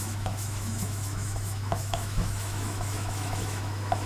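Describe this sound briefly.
Marker writing on a whiteboard: light rubbing strokes with a few small ticks as the letters are formed, over a steady low hum.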